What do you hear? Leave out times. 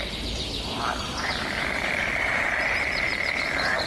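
Dense chorus of calling animals.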